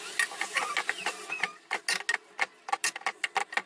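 Rapid, irregular sharp clicking, several clicks a second, which grows sharper and more distinct about two seconds in.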